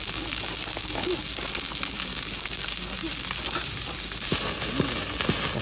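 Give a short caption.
Meat sizzling on a hot griddle plate over a small wood-burning stove.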